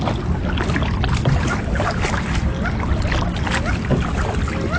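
Kayak being paddled on calm water: the paddle blades dip and drip, giving small splashes and light knocks against the hull, over a low steady rumble.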